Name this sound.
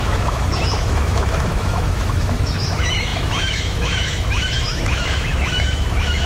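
birds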